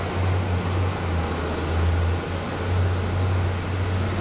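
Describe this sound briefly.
Jet engines of a Boeing 737-800 (CFM56 turbofans) running on the airfield.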